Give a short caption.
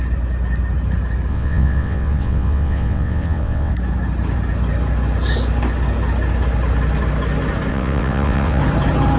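Heavy diesel semi-truck engine idling steadily, an even low rumble with no change in speed.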